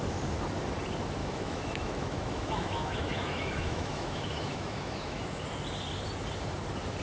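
Steady outdoor background noise with a low rumble, and faint bird calls about two and a half and five and a half seconds in; a single click about one and a half seconds in.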